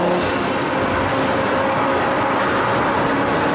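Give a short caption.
Turbocharged inline five-cylinder engine of a 550+ hp Volvo 850 T5R heard from inside the cabin under hard driving.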